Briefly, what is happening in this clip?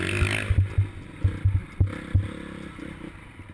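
Dirt bike engine revving up and falling back through the gears.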